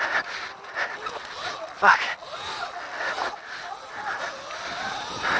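Riding noise from a Sur-Ron Light Bee electric dirt bike on a dirt trail: an uneven hiss and rattle of wind, tyres on dirt and chain, with no engine running note, and a short louder jolt about one and a half seconds in.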